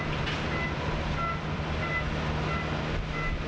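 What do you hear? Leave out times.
Boeing 737-700 jet engines at takeoff thrust: a steady, dense jet noise as the airliner runs down the runway, lifts off and climbs away. A low steady hum is heard through the first part of the takeoff run.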